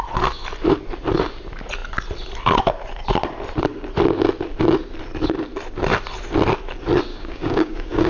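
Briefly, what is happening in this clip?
Close-miked crunching and chewing of frozen coloured ice cubes.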